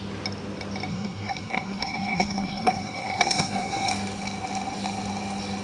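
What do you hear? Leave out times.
Glass test tube ringing faintly and ticking as resorcinol, formaldehyde and hydrochloric acid react in it, a strongly exothermic reaction that sets into a pink solid.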